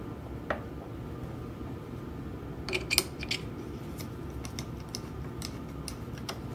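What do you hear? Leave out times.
Small metal-on-metal clicks and taps as the steel parts of a Linotype knife block are seated and screwed down by hand.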